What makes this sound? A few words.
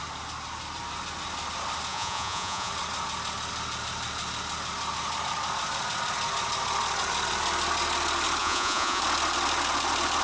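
diesel engine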